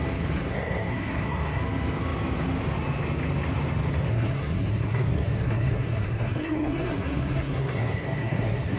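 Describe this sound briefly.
Diesel-hauled passenger train passing along the platform: the locomotive and coaches make a loud, steady rumble on the rails. Thin high-pitched squealing tones come and go over it.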